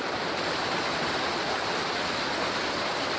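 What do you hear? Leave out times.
Steady rush of creek water running over rocks.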